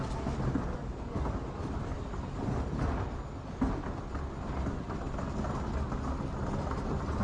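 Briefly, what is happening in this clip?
Steady low rumble of vehicle noise, with no single event standing out.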